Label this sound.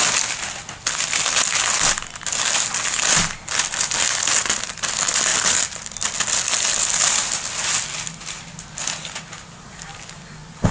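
plastic packaging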